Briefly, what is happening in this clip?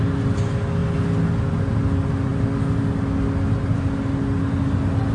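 Steady machine hum with a few held low tones over an even hiss, without change.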